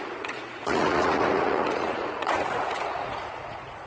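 Ice hockey shot: a loud crack of stick on puck about a second in, echoing through the rink. It is followed by a fainter sharp knock a second and a half later.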